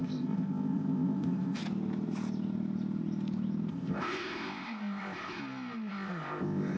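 Revolt RV400 electric motorcycle's built-in speaker playing its artificial engine sound on the standing bike: a steady idle-like hum, then about three revs in the second half whose pitch jumps up and falls away.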